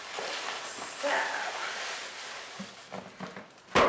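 Paper and tissue-paper packaging rustling and crinkling as a clothing bundle is pulled out of a large mailer, with a sharp, loud click just before the end.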